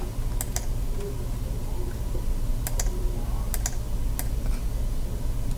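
A few scattered sharp clicks at a computer, from its mouse and keyboard, some coming in quick pairs, over a low steady hum.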